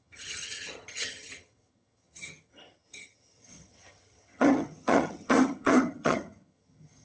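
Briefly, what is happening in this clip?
A screwdriver scraping and prying at the old wax seal and cement residue around a toilet's floor drain on a tiled floor. There are scattered short scrapes, and sharp metal knocks.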